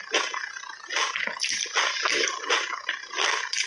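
Crunching and chewing of ice coated in thick matcha milk powder, bitten in big bites: irregular wet, sharp crunches two to three a second.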